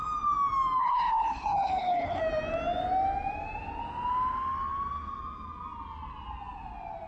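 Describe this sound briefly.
An emergency vehicle's siren wailing.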